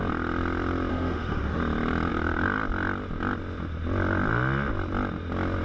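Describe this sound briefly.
Racing ATV engine heard from on board, running hard, its pitch climbing again and again as the rider accelerates out of turns and through the gears.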